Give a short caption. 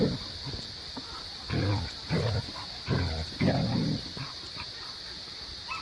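A Siberian husky and an Australian cattle dog play-fighting.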